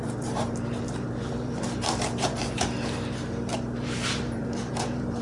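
Kitchen knife paring the tough rind off a wedge of pumpkin: faint, scattered scraping crunches and clicks.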